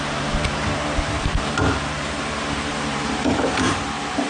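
Scattered light taps and clicks as convertible-top fabric is pulled and tucked by hand against the Beetle's body, in two small clusters, about one and a half seconds in and again near the end, over a steady low hum.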